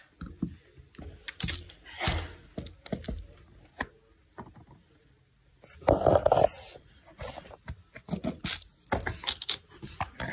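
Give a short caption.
Handling sounds of a plastic Schleich toy horse and rider being moved about over sand: scattered small taps, scrapes and rustles.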